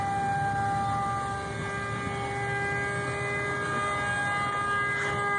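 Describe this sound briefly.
Scratch-built foam-board RC F/A-18's motor and propeller droning in flight overhead, a steady hum that holds one pitch.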